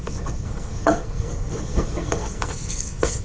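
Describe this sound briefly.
Handling noise of faux fur being worked by hand against a lampshade: soft rubbing and scratching, with scattered irregular light clicks.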